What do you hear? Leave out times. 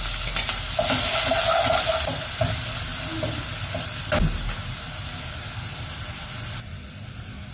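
Chopped onions sizzling in hot olive oil in a pot while being stirred with a wooden spoon.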